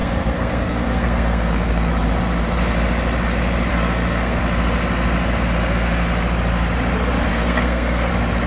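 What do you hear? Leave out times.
Caterpillar 312 hydraulic excavator's diesel engine running steadily as the machine digs soil and swings its bucket to load a dump truck.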